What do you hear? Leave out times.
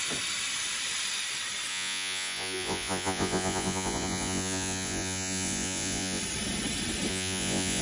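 Steam rotary snow blower working in hard snow.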